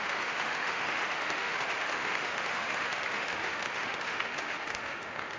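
Audience applauding, steady clapping from a large crowd that tapers off near the end.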